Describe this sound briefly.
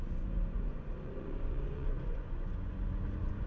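VW Sharan 2.0 TDI four-cylinder turbodiesel in standard tune accelerating at full throttle, heard from inside the cabin: the engine note climbs steadily, drops back at each upshift, and climbs again.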